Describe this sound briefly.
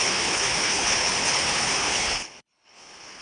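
Steady rain falling on leaves, an even dense hiss.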